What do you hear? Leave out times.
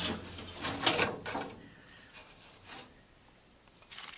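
Washable plastic furnace filter scraping and bumping against the sheet-metal furnace cabinet as it is bent and worked loose from the slot where it sticks.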